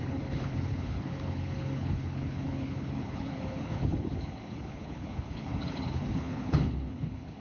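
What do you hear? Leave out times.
Hidromek HMK 500LC excavator's diesel engine running under hydraulic load through a dig-and-swing cycle, with a thin steady whine over the engine note. A few sharp knocks and scrapes come from the bucket in rock.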